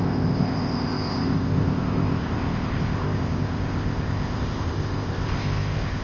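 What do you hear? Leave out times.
Busy street traffic heard from above: bus and car engines running and passing in a steady dense rumble.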